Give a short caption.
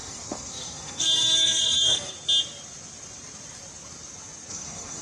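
Vehicle horn honking over steady street traffic noise.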